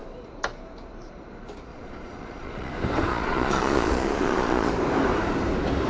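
Seibu 2000 series electric train heard from inside the car. The first part is fairly quiet with a few sharp clicks. About two and a half seconds in, the running noise swells quickly to a loud, steady rush of wheels on rail and holds there.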